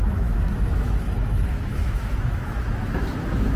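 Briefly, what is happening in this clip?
City street ambience dominated by a heavy, uneven low rumble.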